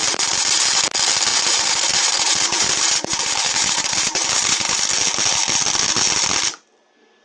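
MIG welding arc on gasless flux-core steel wire crackling steadily while it lays a bead, at low power (3 of 6) and 60% wire feed. It stops abruptly near the end.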